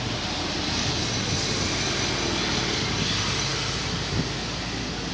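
Street traffic: a steady wash of engine and tyre noise from cars and motorbikes passing on the road.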